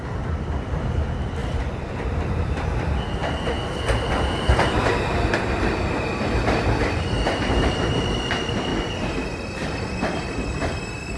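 New York City subway M train pulling into an elevated station and slowing to a stop: wheels rumbling and clicking over the rail joints, with high, steady squeals setting in about three seconds in and shifting pitch as it slows.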